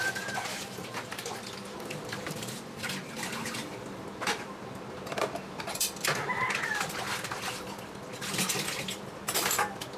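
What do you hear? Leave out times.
Dishes and kitchenware knocking and clattering at a kitchen sink, in scattered sharp clanks, with a few short calls in the background.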